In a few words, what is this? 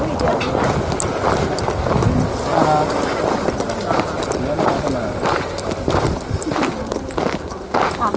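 footsteps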